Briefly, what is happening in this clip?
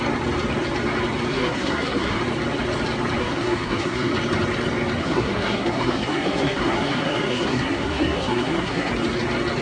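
Aquarium pump and water running steadily: a constant low motor hum under a bubbling, trickling water wash.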